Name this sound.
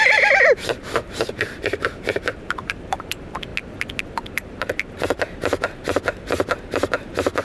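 jaw harp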